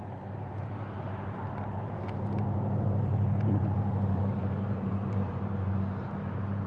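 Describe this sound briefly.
A motor vehicle's engine runs with a low, steady hum.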